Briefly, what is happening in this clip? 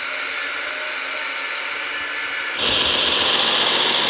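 Radio-controlled Mercedes-Benz Arocs model truck running.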